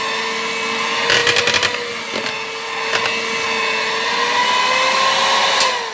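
Electric hand mixer running steadily, its beaters whirling through thick chocolate brownie batter, with a brief clatter about one and a half seconds in. Near the end it is switched off and the motor's whine falls away as it winds down.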